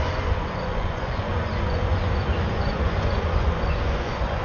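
Insects chirping in the background, a short high chirp repeating steadily, over a low rumble.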